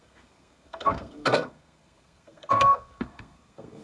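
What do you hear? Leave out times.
Brother computerized sewing machine: a few clicks and a short beep.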